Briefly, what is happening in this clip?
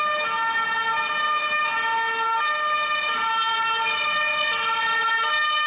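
Intensive care ambulance's two-tone siren, switching back and forth between two pitches.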